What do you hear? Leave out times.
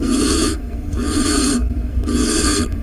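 Barn owl giving a steady series of rasping hiss calls, the 'snoring' food-begging call.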